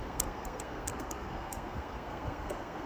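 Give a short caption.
Typing on a computer keyboard: irregular, quick keystroke clicks as a line of code is entered.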